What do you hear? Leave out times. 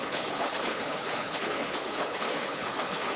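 RISO 9050 high-speed inkjet printer running a 500-page duplex print job: a steady mechanical whir with a high hum and fast, continuous clicking of sheets feeding through.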